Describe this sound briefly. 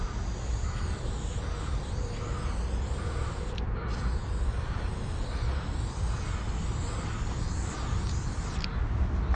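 Aerosol spray paint can hissing in bursts of varying length.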